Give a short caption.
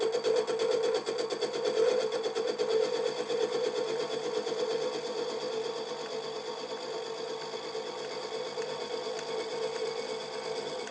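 Sieg SX2P mini mill running at about 500 rpm.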